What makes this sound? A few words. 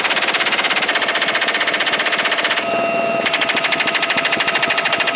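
machine gun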